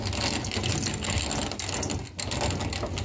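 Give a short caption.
Dense, steady clicking and rattling of dry white corn kernels against metal, as the grain is handled in a metal basin and fed through a hand-cranked grain mill.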